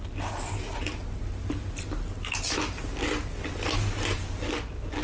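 Close-up chewing of very crispy bacon. Crisp crunches come about twice a second through the second half.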